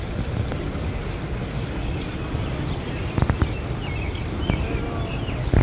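Outdoor garden ambience: a steady background hiss with faint bird chirps, and a few short knocks, one cluster about three and a half seconds in and a louder one near the end.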